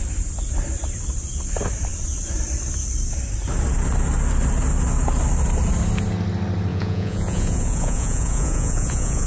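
Insects trilling steadily in one high, even drone. It drops out about six seconds in and comes back a second later.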